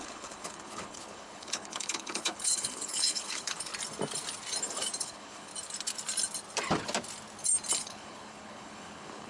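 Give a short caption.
A bunch of car keys jangling and clicking at the ignition of a Toyota AE86, in irregular clusters of metallic clinks.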